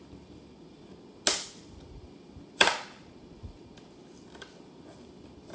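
Two sharp snaps about a second and a half apart, from toy packaging being pulled open to free a push-along Thomas engine, with quieter handling noise between them.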